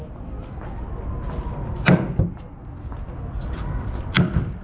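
Wooden mallet striking a carving chisel into the lid of a wooden box: two sharp knocks about two seconds apart, each followed by a lighter tap.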